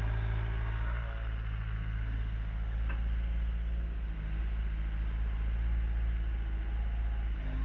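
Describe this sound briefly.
Diesel engine of a Wacker Neuson 75Z3 compact excavator running steadily as it digs soil and loads it into a trailer.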